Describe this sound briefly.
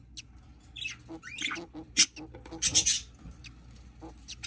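Budgerigars in a wooden nest box: short chirps and squeaks scattered throughout, with clicks and rustling of the wood-shavings bedding as the hen shifts on the nest, and a couple of low bumps.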